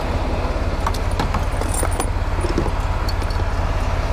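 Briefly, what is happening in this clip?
Semi-truck's diesel engine idling steadily, with sharp metallic clinks and jingling from the ratchet straps' hooks and buckles as they are bundled and stowed.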